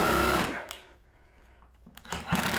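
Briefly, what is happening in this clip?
Cordless drill driving a bolt up through a steel ceiling bracket into a wood joist.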